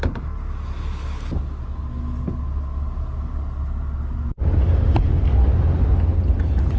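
Steady low rumble of wind buffeting the microphone outdoors on a tidal creek, with a few faint knocks. After a cut about four seconds in, the rumble is louder, over choppy water.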